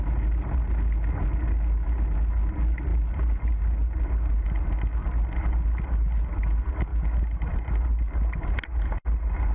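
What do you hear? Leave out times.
Mountain bike riding over a bumpy, wet grass-and-dirt trail, heard as a loud, constant low rumble of wind buffeting and jolting on the ride-along camera's microphone.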